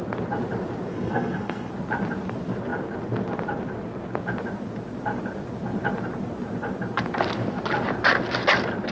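Steady background noise with faint scattered ticks and shuffling, then a cluster of sharper knocks and clatter about seven and a half to eight and a half seconds in.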